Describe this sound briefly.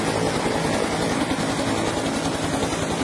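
Helicopter running close by: a loud, steady rotor chop with engine tones underneath.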